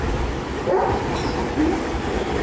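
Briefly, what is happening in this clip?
A dog barking.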